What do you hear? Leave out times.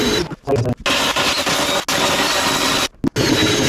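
Handheld power sander running steadily as it sands fiberglass tabbing on the boat's hull, cutting out suddenly for brief moments several times.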